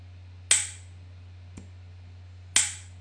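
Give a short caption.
A 3D-printed solid PLA bistable compliant switch being flexed by hand between its two stable states in a lifecycle test.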